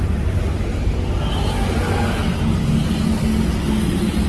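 Jet airliner's engines at takeoff power during the takeoff roll: a steady low rumble.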